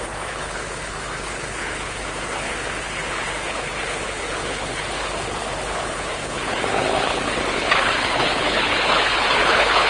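Speedboat running fast on the water: engine and spray heard as a steady rushing noise that grows louder about seven seconds in as the boat comes close.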